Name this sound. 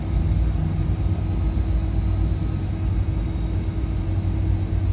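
jet engine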